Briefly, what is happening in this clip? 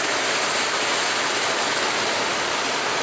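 Rough surf breaking and washing in rough, choppy water.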